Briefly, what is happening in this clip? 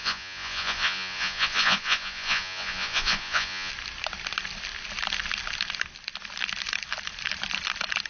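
Raindrops striking a GoPro's housing.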